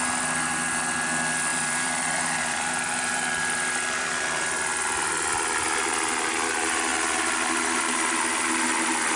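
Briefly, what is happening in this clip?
Radio-controlled scale NH90 model helicopter running: a steady whine from its motor and drive with the rotor noise, as it goes from sitting on the pad to flying.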